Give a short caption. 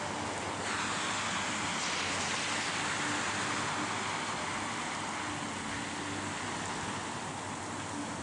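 Steady diesel engine of a demolition excavator running, mixed with a broad rush of passing road traffic that swells several times.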